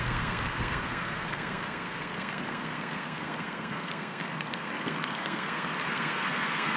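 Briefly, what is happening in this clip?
Wind-driven snow falling: a steady, even hiss.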